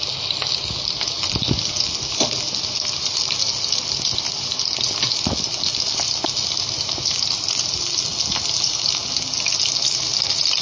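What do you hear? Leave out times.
Fish pieces coated in masala and egg white shallow-frying in hot oil, a steady sizzle with fine, continuous crackling.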